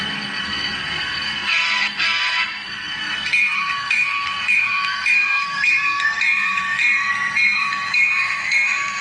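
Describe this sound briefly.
Sound decoder of an Atlas HO GP40 model locomotive, playing a turbocharged EMD diesel prime mover through the model's small speaker. For about two-thirds of the time it holds a steady turbo whine. After a brief break with clicks, a pulsing engine beat comes in and the whine rises steadily in pitch, as the prime mover notches up.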